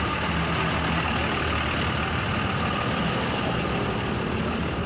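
A vehicle engine running steadily, a low, even hum under a broad wash of noise.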